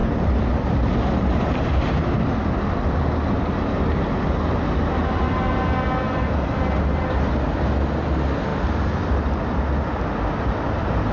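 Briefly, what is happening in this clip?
Scania R520 V8 tractor unit driving slowly past and pulling away, its V8 diesel giving a steady low engine note, over the engines of other trucks and cars queueing behind.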